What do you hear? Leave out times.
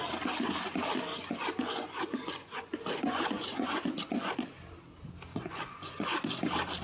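Wire whisk beating flour into thin cake batter in a plastic bowl: rapid, uneven clicking of the wires against the bowl.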